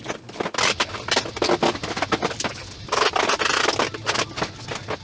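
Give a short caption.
Tools scraping, prying and knocking on the rusty sheet-metal front frame of a 1954 VW bus: a quick, uneven run of small knocks and scrapes.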